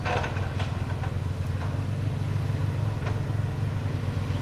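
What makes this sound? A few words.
excavator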